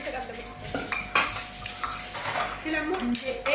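Spoons and forks scraping and clinking against plates and a serving tray as food is dished up, with several sharp clinks.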